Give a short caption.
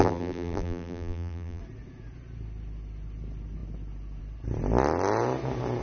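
Mercedes-Benz W202 C200's four-cylinder engine, fitted with a Magnaflow resonator and Remus rear exhaust, started.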